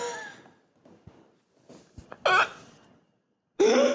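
Men laughing in bursts: a falling laugh trailing off at the start, a short breathy burst about two and a half seconds in, and a fresh outburst just before the end.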